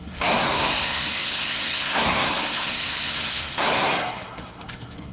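Three very loud gunshots in an indoor shooting range, evenly spaced about a second and a half to two seconds apart, each ringing on in the range's echo. The last one fades out over about a second.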